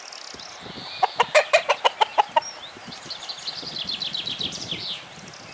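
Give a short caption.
Cockerel clucking.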